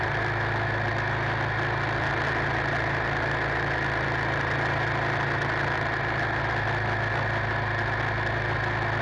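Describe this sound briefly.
2019 Suzuki V-Strom 650's V-twin engine running at a steady cruise, heard up close from the front crash bar, with no revving up or down.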